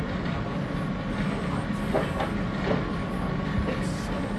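Steady low background rumble with a faint constant hum, and a few faint, brief voices about two seconds in.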